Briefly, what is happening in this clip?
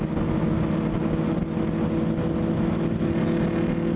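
Suzuki GSX-R sport bike's inline-four engine running at a steady cruising rpm.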